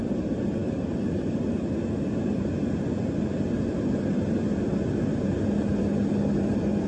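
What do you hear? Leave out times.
Steady low rumble of a large jet's turbofan engines in cruise, heard from inside the cabin.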